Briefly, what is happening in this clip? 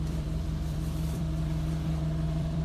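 Bus engine idling, a steady unchanging hum heard from inside the passenger saloon.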